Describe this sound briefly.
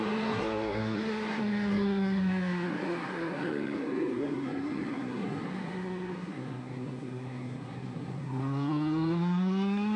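C8 Corvette's 6.2 L LT2 V8 breathing through aftermarket headers and exhaust.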